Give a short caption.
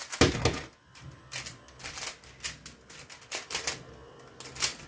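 Typing on a laptop keyboard: quick runs of key clicks broken by short pauses, with a few louder single clicks among them.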